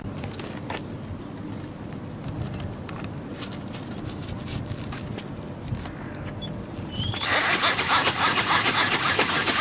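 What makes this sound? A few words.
ornithopter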